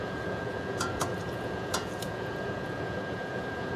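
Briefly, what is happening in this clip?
Metal tongs give a few sharp clinks against a stainless steel pan and plate while serving pasta. Under them runs a steady hiss with a faint, thin, steady high tone.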